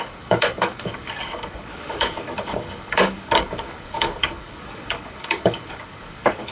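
Irregular small clicks and ticks of a small screwdriver and metal tweezers against a tiny screw and the plastic parts of a model ship's hull, the loudest about three seconds in.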